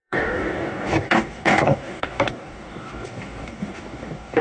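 Handling noise of a camera being moved: a few short knocks and rustles over a low steady background.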